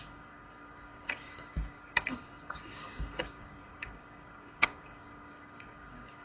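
A handful of scattered sharp clicks and light taps, two of them much louder than the rest, with a short breathy hiss, over a faint steady electrical hum.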